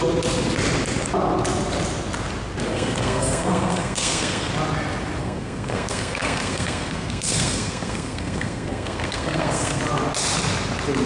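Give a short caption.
A man talking, with scattered sharp taps and thuds from the arm contact and footwork of a Wing Tsun blocking drill on a wooden floor.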